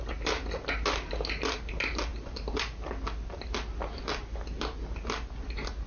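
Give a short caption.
Close-miked biting and chewing of a coated ice cream bar.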